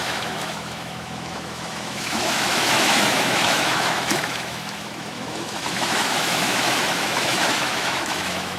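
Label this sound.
lake waves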